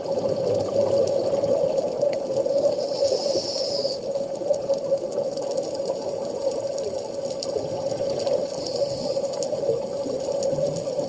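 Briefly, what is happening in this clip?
Underwater ambience heard through a camera housing: a steady, muffled rush of water.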